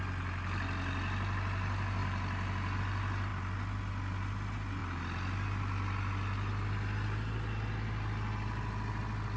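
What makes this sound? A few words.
tractor engine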